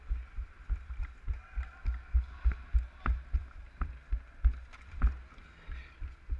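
Running footsteps of the camera wearer, heard as dull thuds about three a second as the camera jolts with each stride, with a few sharp clicks among them.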